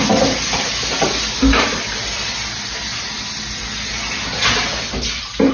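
Kitchen faucet running steadily as dishes are rinsed under it, with a couple of dish knocks, about two seconds apart; the water shuts off near the end.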